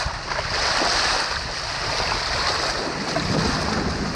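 Wind buffeting the microphone with a steady low rumble, over small waves washing on a sandy shoreline.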